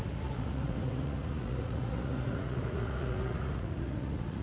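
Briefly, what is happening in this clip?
Steady low rumble of motor scooter and traffic engines in city traffic, with faint engine tones that drift in pitch.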